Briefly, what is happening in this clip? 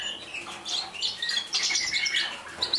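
Dense, high-pitched begging calls of European goldfinch nestlings as the adult goldfinches feed them at the nest, with short clicks and rustles among the calls.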